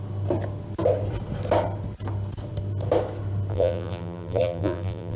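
A spoon knocking and scraping against a bowl about eight times, at an uneven pace, as whipped cream is scooped out and dropped onto custard in a glass dish. A low steady hum runs underneath.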